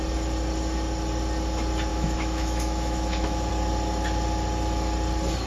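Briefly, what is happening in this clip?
Steady low electrical hum.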